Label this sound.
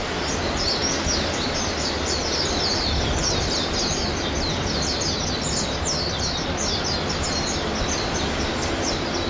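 birds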